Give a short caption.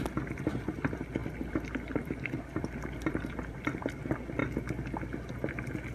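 Water boiling in a saucepan used as a double boiler around a glass measuring cup, heard as a continuous run of small, irregular bubble pops.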